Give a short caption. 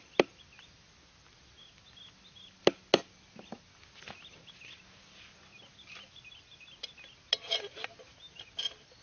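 Hammer striking the tops of wooden stakes, driving them into sandy ground: several runs of sharp knocks.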